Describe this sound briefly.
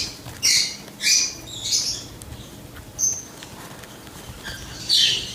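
Baby peach-faced lovebird chick chirping.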